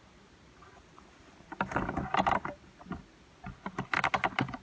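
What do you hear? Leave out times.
Scattered knocks, clicks and rustles from work with the shelter's wooden poles, in two clusters.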